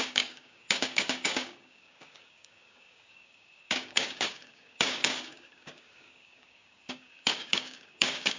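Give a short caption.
Soft-faced hammer tapping on a steel lathe collet closer in short bursts of quick blows, with a faint metallic ring, driving a part back against its snap ring during reassembly.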